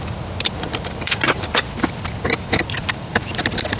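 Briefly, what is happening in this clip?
Metal hex wrench clicking and clinking against bolts as a stepper motor's mounting bolts are unscrewed: scattered small clicks.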